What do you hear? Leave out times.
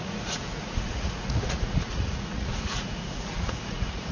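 Outdoor ambience: an uneven low rumble of wind on the microphone, with a few soft ticks and rustles scattered through it and a faint steady hum underneath.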